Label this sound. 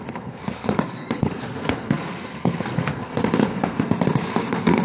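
fireworks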